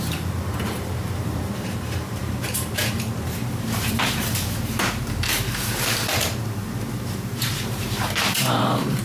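Vintage Polaroid cameras being handled and set down on and taken from a shelf: a handful of light clicks and knocks scattered over several seconds, over a faint steady room hum.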